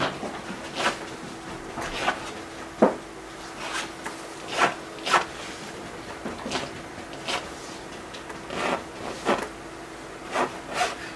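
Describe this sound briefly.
Paint being worked onto a stretched canvas: short scraping strokes, about fifteen at uneven intervals, over a faint steady hum.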